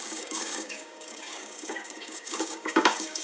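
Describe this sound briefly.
120-grit sandpaper rubbed by hand over the inside faces of a wooden frame: a steady scratchy rubbing, with a few light knocks scattered through it.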